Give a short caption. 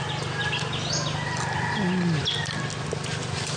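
Small scattered clicks and crunches of cooked cashew nuts being shelled and chewed.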